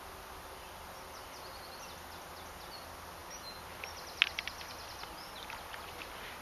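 A small bird singing in quick, high, repeated trills over steady outdoor background noise, with a sharp click about halfway through as the loudest sound, followed by a few fainter clicks.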